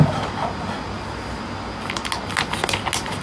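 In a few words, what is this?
plastic bottle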